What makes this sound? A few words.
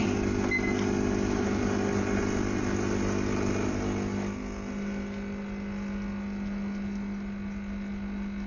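espresso machine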